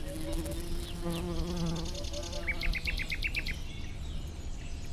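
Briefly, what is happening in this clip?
A flying insect buzzing, coming and going in several passes.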